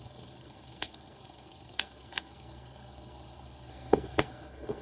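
Hot glue gun and plastic enclosure being handled while terminals are glued in place: a few sharp plastic clicks about one, two and two and a half seconds in, then softer knocks about four seconds in. A faint steady high whine sits underneath.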